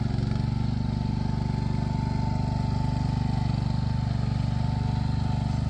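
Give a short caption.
Small single-cylinder-class garden tractor engine running steadily as the tractor churns through deep mud.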